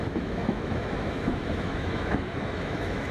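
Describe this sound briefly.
Passenger train running slowly along the track, heard from an open window of the moving carriage.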